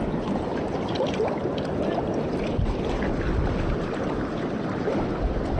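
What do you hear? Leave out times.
Shallow, fast mountain stream running over stones, heard close to the water.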